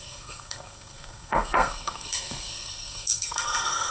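A ceramic bowl set down on a wooden table, two sharp knocks about one and a half seconds in, followed near the end by lighter clicks and scraping of chopsticks against a rice bowl.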